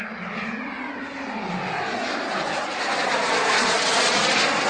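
Turbine jet engine of a large radio-controlled F-104 Starfighter model flying past: a rushing whine that grows louder to a peak about four seconds in, its pitch falling as it goes by.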